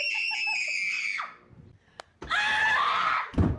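A girl screaming in fright: one long, very high scream held for about two seconds. About a second later comes another shorter scream, and a few thumps near the end.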